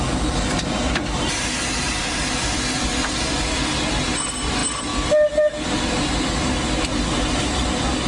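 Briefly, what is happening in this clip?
Steam locomotive running, heard from the cab or tender: a steady mix of rail and running-gear noise with a high hiss of steam.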